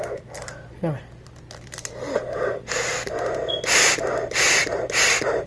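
A child breathing through an asthma inhaler spacer with a face mask: quick, hissy breaths in and out through the holding chamber, about two a second, starting about halfway through.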